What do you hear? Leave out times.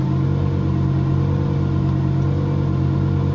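Lamborghini Gallardo's V10 engine idling steadily at a raised cold-start idle, heard from inside the cabin.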